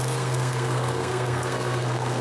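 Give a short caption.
Water pouring and trickling from a hose onto a grey horse being washed down, over a steady low hum.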